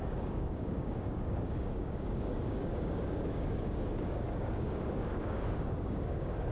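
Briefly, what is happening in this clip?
A car driving on a wet highway: steady road and wind noise with no break.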